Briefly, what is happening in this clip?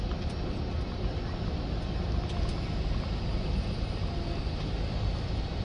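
Semi-truck engine and road noise, a steady low rumble.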